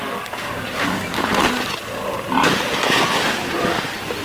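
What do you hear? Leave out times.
Dry rice hulls rustling and hissing as they are poured from a sack and spread by hand into bamboo nest boxes.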